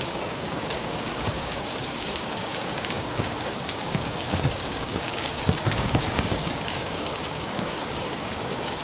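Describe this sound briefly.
Steady rain falling in a dense, even patter.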